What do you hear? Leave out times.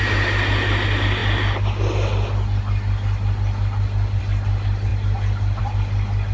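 A draw on an iJoy Maxo V12 vape tank.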